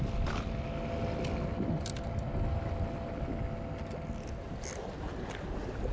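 Wind buffeting the microphone on an open seaside breakwater, a steady low rumble, with a faint steady hum underneath that stops about four and a half seconds in.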